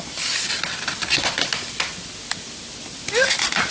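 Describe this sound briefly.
Paper pages of a coloring book being turned by hand.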